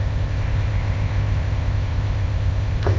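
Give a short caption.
Techart GT Street R's twin-turbo flat-six, just started.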